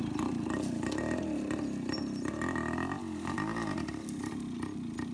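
Yamaha RX100's two-stroke single-cylinder engine running as the motorcycle is ridden off to show its pickup, its pitch rising and falling about three seconds in.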